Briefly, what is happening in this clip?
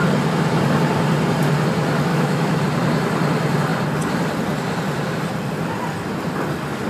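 Kashima Rinkai Railway 6000 series diesel railcar running, heard from inside the car: a steady engine drone and rolling rail noise with scattered light clicks from the track.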